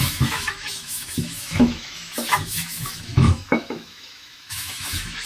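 Dishes being washed by hand in a stainless-steel kitchen sink under a running tap: scrubbing and splashing with irregular clinks and knocks of a pot and utensils, and a brief pause about two-thirds of the way through.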